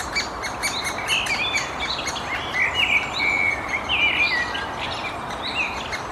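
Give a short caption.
Great spotted woodpecker nestling calling from its nest hole: a persistent run of short, high calls repeated again and again, over a steady background hiss.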